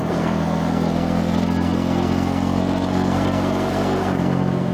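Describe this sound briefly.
Honda CB150R's single-cylinder engine accelerating under way.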